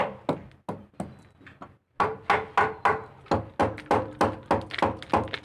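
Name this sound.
hammer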